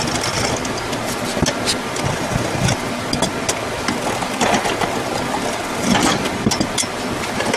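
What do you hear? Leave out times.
Metal clanks, knocks and rattles from a black wire shelving rack being handled, its posts and wire shelf knocking together. They come in irregular clusters with pauses between, over a steady faint hum.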